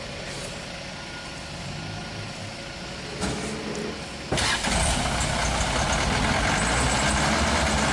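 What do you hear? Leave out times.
Diesel engines of a tractor and a loaded light truck running under heavy load as the tractor tows the truck through mud.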